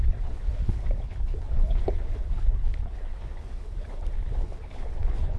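Low, uneven rumble of wind buffeting the microphone, with a few faint clicks and rustles as gloved hands work a jig hook out of a crappie's mouth.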